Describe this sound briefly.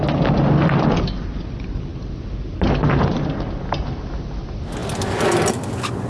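BMX bike riding on asphalt.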